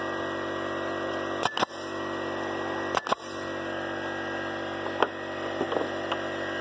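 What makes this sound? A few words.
nail gun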